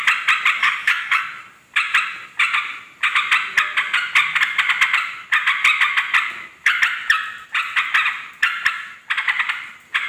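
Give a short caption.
Yellow-vented bulbul (trucukan) calling noisily.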